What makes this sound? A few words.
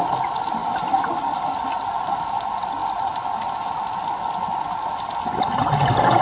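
diver bubbles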